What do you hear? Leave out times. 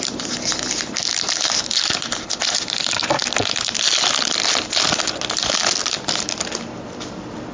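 Foil wrapper of a hockey-card pack being torn open and crinkled.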